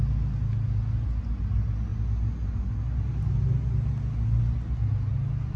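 Kitten purring while being stroked on the head and chin, a steady low rumble close to the microphone.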